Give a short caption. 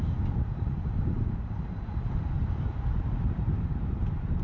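Wind buffeting the microphone of a camera riding on a road bike at race speed: a steady, gusting low rumble with a few faint ticks.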